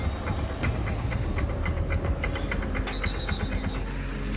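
A vehicle driving on the road: a steady low engine and road rumble, with a quick run of light clicks or rattles over the first half.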